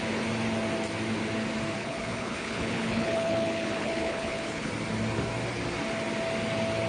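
Bagless upright vacuum cleaner running steadily while it is pushed back and forth over carpet: a constant motor hum with the hiss of its suction.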